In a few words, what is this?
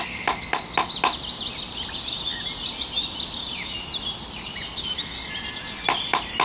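tapping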